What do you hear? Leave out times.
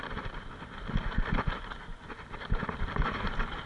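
Mountain bike riding down a dirt forest trail: tyres running over the dirt, with irregular knocks and rattles from the bike as it goes over bumps and roots.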